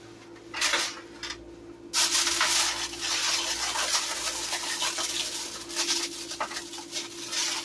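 Aluminium foil crinkling as it is pressed and crimped tightly over the rim of a baking pan: a brief rustle about half a second in, then steady crackling from about one and a half seconds in.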